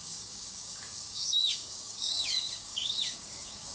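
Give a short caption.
Wild birds chirping.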